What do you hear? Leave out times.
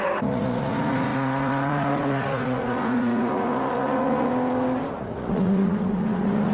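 Racing sports car engines running hard at speed, a steady droning engine note that jumps abruptly to a new pitch several times.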